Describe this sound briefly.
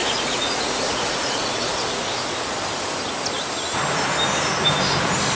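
Outdoor ambience: birds chirping over a steady high-pitched insect buzz.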